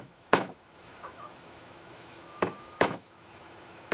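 Claw hammer tapping small brad nails into a glued-in wood strip on a hollow-core door. There are two quick taps, a pause of about two seconds, then three more taps.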